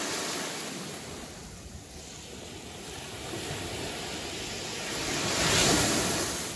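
Caribbean Sea waves washing onto the shore in a steady surf, with a bigger wave breaking about five and a half seconds in.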